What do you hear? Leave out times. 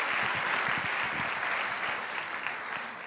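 Audience applauding.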